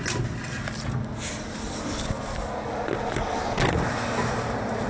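A few short knocks and bumps as the camera is handled and moved, the loudest just before four seconds in, over a steady background hiss.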